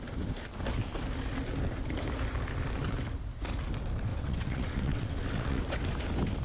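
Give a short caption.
Wind buffeting the microphone and tyres rumbling over rough trail as a Trek Remedy 8 full-suspension mountain bike descends at speed, with frequent rattles and knocks from the bike over roots and rocks.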